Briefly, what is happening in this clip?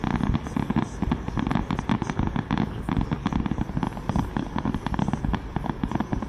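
A fireworks display in a dense barrage.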